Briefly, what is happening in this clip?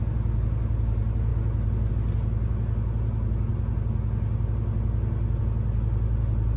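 Scania N230UD OmniCity bus's five-cylinder diesel engine pulling away under load.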